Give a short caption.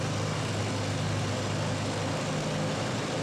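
Allis-Chalmers row-crop tractor engine idling steadily while hitched to the pulling sled, not yet under load.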